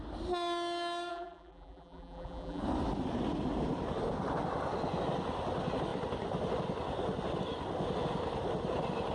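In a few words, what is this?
train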